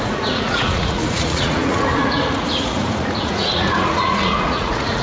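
Small birds chirping: a run of short, high, falling chirps repeated every few tenths of a second.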